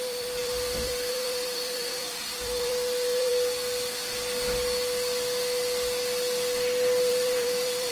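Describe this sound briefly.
Steady electric motor running and moving air: a constant whine with a hiss of airflow, unchanging throughout.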